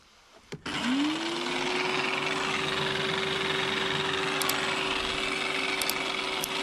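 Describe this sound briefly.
Knocks and clatter of a plastic collection bin being handled and fitted to an electric garden shredder.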